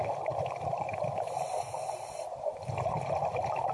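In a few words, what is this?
underwater noise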